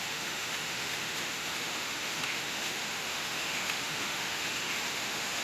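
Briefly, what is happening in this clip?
Steady rain falling on corrugated roof sheeting, a continuous even hiss.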